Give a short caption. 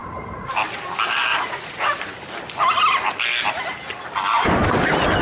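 A flock of flamingos honking.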